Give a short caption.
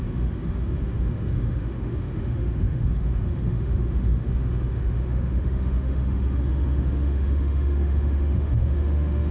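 Car driving along at road speed, heard from inside the cabin: a steady low rumble of engine and tyres on the road.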